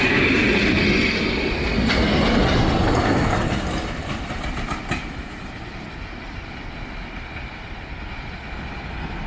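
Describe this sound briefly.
Steam-hauled passenger train passing close: coaches rolling by with wheel rumble and a few clicks of wheels over the rails.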